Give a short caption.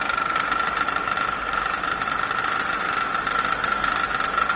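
Moped engine running steadily under way, a constant high-pitched drone over road and wind noise.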